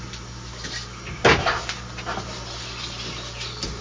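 A single sharp wooden knock about one and a half seconds in, with a few lighter taps and clicks around it: boards and tools being handled and set down during a glue-up.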